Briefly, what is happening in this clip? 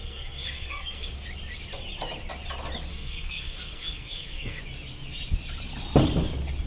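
A flock of young chickens, one to two months old, peeping and clucking continuously.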